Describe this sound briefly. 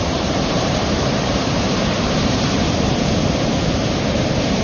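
Ocean surf: a steady rushing of breaking waves and whitewater, swelling and easing slightly.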